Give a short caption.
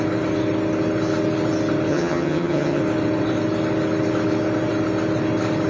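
A steady mechanical hum, a motor running at a constant pitch with no change.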